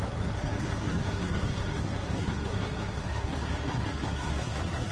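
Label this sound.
truck engine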